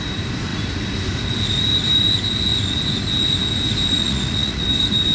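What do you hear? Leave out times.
A long train of empty steel gondola cars rolling downhill around a sharp curve, its wheels rumbling and clattering on the rails.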